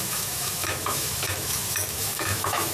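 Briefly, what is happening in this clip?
Spatula stirring and scraping shallots, curry leaves and crushed red chilli frying in oil in a nonstick pan.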